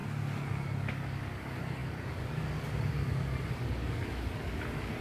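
Motor vehicle traffic: a low, steady engine rumble.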